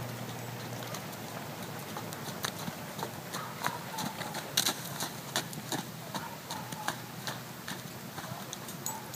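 A young filly's hooves beating on arena sand as she trots and canters loose, faint, irregular soft knocks that thin out near the end.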